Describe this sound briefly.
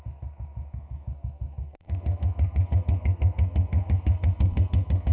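Royal Enfield Bullet single-cylinder four-stroke engine running through an aftermarket silencer, with an even, steady thump at idle.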